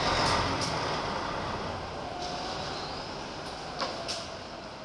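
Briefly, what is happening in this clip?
Mitsubishi Fuso New Aerostar diesel city bus pulling away from the stop.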